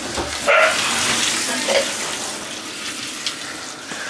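Handheld shower head spraying water steadily over a wet cat, with the cat meowing in protest once about two-thirds of a second in and again, more briefly, about two seconds in.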